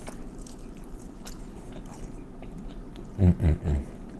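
Close-up chewing and biting of fried Cornish hen, with many small crunches and wet mouth clicks. Three short low hums come about three and a half seconds in.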